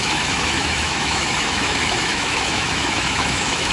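Fast-flowing water rushing down a small irrigation canal, a steady even hiss.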